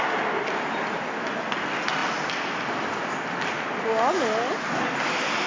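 Sounds of ice hockey play in a rink: a steady hiss of skates on the ice with a few sharp clicks of sticks and puck. About four seconds in, a player gives a short shout that rises and falls.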